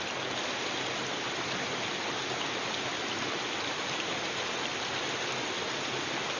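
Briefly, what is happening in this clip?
Shallow rocky stream running over and around boulders: a steady, even rush of flowing water.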